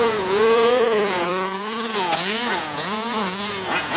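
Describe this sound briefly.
Two-stroke gasoline engine of a 1/5-scale HPI Baja RC truck revving.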